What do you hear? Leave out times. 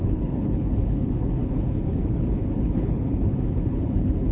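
Steady cabin noise of an Airbus A320-family jet airliner on its descent to land: the low, even rush of the turbofan engines and the airflow past the fuselage, with a faint steady high whine on top.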